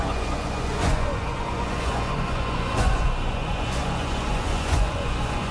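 Dense trailer soundtrack: a loud low rumble under a few steady tones, with a sharp whoosh-like hit about once a second.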